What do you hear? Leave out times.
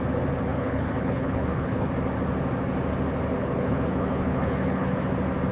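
Cargo ship's diesel engine running with a steady low drone as the vessel passes close by.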